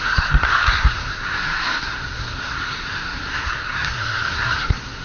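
Alpine skis sliding over groomed, corduroy-textured snow: a steady scraping hiss, with a few low thumps about half a second in and one more near the end.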